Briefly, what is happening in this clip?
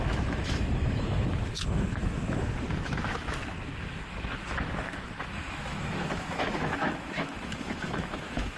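Mountain bike riding over a rough trail: tyres rolling on dirt and rocks.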